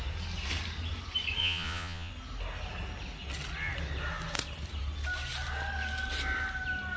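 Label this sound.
rooster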